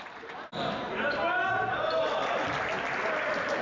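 Basketball being dribbled and bounced on a gym floor during play, with indistinct voices carrying in the large hall. A sudden cut a little under a second in is followed by a louder stretch.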